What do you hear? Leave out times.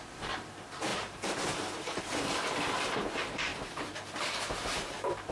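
Rummaging: rustling, clicks and a few sharper knocks of objects being picked up and moved about.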